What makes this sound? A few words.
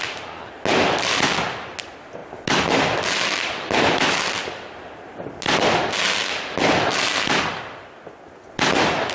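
fireworks battery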